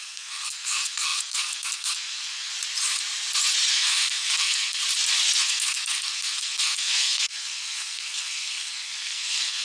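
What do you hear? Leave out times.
Steel kitchen knife blade scraped in repeated strokes across a sharpening stone.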